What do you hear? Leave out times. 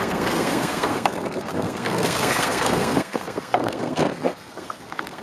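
Wind buffeting the microphone over the rush and splash of water along the hulls of an A-Class catamaran sailing fast, rising and falling in gusts.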